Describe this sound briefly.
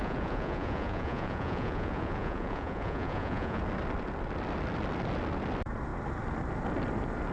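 Steady wind rushing over the microphone of a moving rider, with tyre and road rumble beneath it.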